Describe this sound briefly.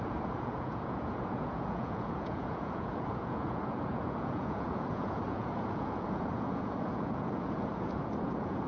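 Steady, even low rumbling roar of distant engine noise, with no rise or fall in level.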